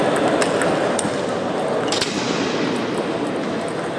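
Table tennis ball clicking off bats and table in a short rally: several sharp, irregular hits, the loudest about two seconds in, over the steady background din of a large sports hall with other matches going on.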